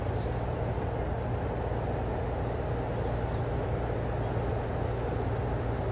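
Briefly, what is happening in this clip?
VL10u electric locomotive hauling a freight train as it approaches: a steady low rumble of the locomotive and wagons rolling on the rails, with a continuous low hum.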